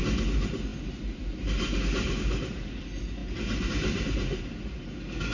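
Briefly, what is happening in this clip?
A train passing close by.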